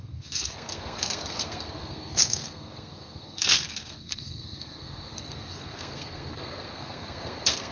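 Tent poles clacking as a bundle of them is handled and laid out: a few sharp knocks, the loudest about 2.5 and 3.5 seconds in and another near the end, over a steady hiss.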